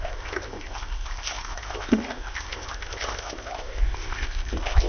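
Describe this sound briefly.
Big Sur River water splashing and gurgling in an uneven, irregular wash, with low buffeting on the microphone.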